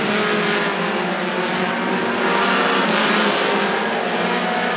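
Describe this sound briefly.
Several four-cylinder short-track stock cars running laps at race speed, their engines blending into a steady drone whose pitches drift gently up and down as the cars move through the turns and down the straights.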